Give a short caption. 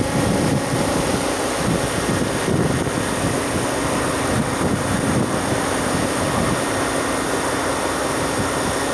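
Electric RC helicopter (Ikarus Eco 8) spooling up.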